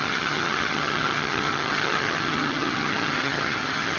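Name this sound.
freight train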